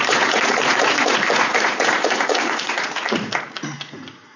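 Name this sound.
applause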